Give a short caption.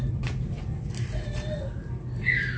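A dog whining in the background.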